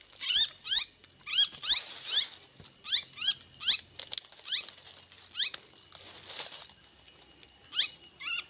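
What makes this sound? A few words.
bird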